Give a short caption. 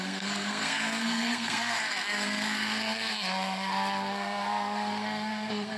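Rally car engine revving hard, its note rising and dropping repeatedly with gear changes and lifts off the throttle.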